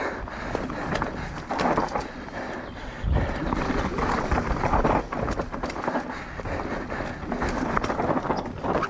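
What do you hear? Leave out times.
Commencal Meta V5 mountain bike descending a dirt forest trail at speed: knobby tyres crunching over loose dirt, leaves and stones, with the bike rattling and many sharp ticks of gravel strikes.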